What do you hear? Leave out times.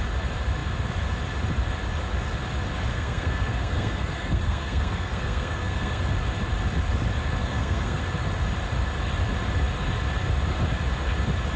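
Steady rumbling noise, a deep rumble under a hiss, slowly growing a little louder.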